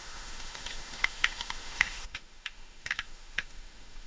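Mustard seeds and fenugreek frying in hot coconut oil in a clay pot: a steady sizzle scattered with sharp pops as the seeds splutter. The sizzle drops away about two seconds in, while the pops go on.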